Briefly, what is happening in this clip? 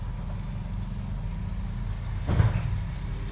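Small dirt bike engine running steadily at a distance, heard as a low rumble.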